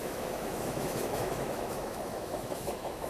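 SEPTA Regional Rail electric train running along the station platform: a steady train noise with faint clicks from the wheels, loudest about a second in and easing a little near the end.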